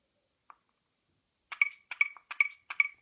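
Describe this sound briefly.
Korg Volca Beats analog drum machine playing one bright, pitched percussion voice, with no kick underneath. A few scattered hits come first.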